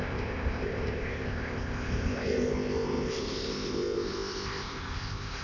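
BKM 32102 trolleybus pulling in to a stop, its electric drive whining in a few tones that slide down as it slows, over steady street traffic. A brighter hiss joins about three seconds in.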